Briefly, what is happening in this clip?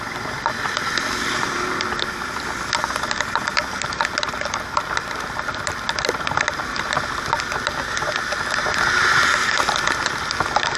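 Heavy rain striking the motorcycle-mounted camera: many sharp, irregular taps of raindrops hitting the housing over a steady hiss of rain and wet road.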